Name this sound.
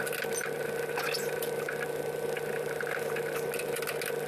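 hood latch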